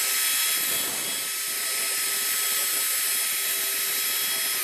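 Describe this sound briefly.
Angle grinder with a sanding disc running steadily against a steel hatchet head, a high whine over a gritty hiss.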